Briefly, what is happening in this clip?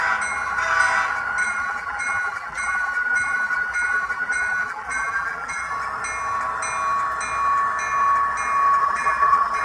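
HO-scale SD40-2 diesel locomotive's DCC sound decoder playing through the model's small speaker: the diesel engine sound runs steadily while the bell rings at an even pace.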